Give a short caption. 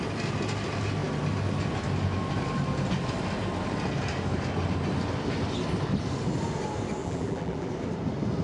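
A diesel multiple unit running slowly alongside the platform, its diesel engine rumbling, with wheels clicking over rail joints and squealing.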